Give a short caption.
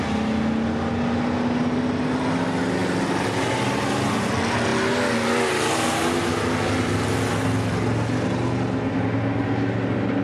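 Several V8 dirt-track stock cars racing in a pack, engines at high revs, their pitch rising and falling as they accelerate and lift through the turns.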